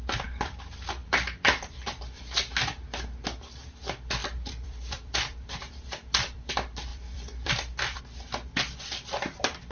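A deck of cards being shuffled in the hands: an uneven run of quick card snaps and rustles, several a second.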